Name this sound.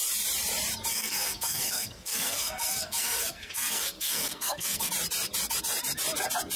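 spray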